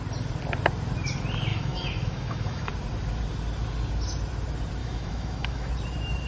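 Outdoor ambience: a steady low rumble, with a few sharp clicks and short high chirps scattered over it.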